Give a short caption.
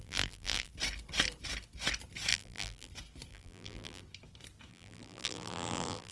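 Microphone shock mount being screwed onto a mic stand's threaded boom by hand.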